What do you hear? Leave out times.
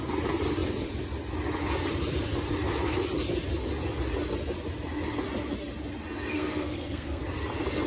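Freight train cars rolling past, their wheels clattering over the rail joints in a repeating rhythm over a steady rumble.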